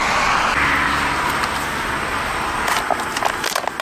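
Highway traffic going by as a broad rush that swells and then fades. From about three seconds in it is overtaken by a run of sharp crinkles and clicks as something is handled close to the microphone.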